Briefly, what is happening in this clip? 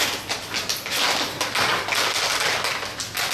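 Thin plastic snack bag crinkling and crackling in irregular bursts as it is handled and held up to the face.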